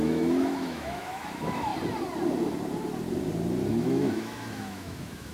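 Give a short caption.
Modified off-road 4x4's engine revving in uneven bursts under load as it climbs a steep dirt bank, with sharp knocks along the way.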